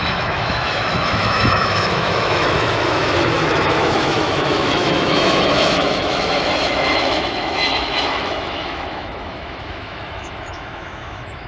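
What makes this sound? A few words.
jet airliner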